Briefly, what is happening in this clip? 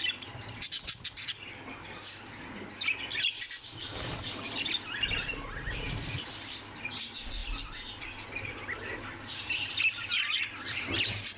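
A flock of budgerigars in a breeding aviary chattering, warbling and squawking without pause, many birds at once in a dense mix of short high chirps. This is the courtship chatter of budgies in breeding condition.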